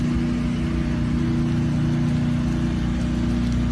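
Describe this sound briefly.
Steady low hum of a running motor.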